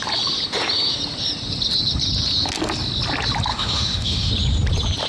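River water sloshing and lapping around a floating plastic basin of clams as a person wades beside it, with a few sharp clicks. A steady high-pitched chirring carries on in the background.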